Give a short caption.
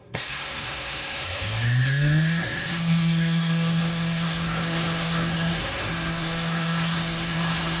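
Tormach 440 CNC milling machine running a contouring and facing program.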